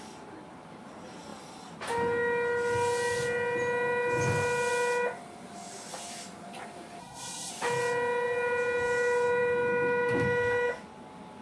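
A loud, steady pitched signal tone sounded twice, each time for about three seconds, with a pause of about two and a half seconds between, over the low hum of a train standing at a station.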